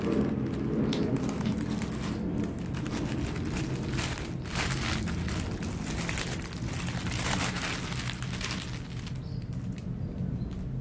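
Clear plastic packaging bag crinkling and rustling as it is handled and pulled open, in a dense run of crackles that is thickest about halfway through and thins out near the end.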